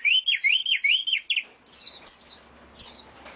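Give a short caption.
Caged songbirds chirping.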